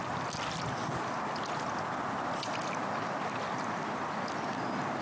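Water gurgling and lapping against a kayak's hull as it moves along, a steady rush with small splashy ticks scattered through it.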